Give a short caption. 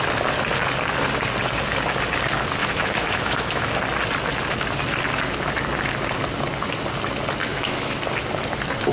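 Pollack stew bubbling at a boil in a wide pot, a steady bubbling hiss with scattered small pops.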